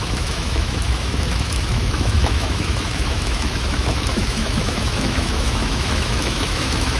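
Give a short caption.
Steady rainfall, with scattered single drops ticking close by.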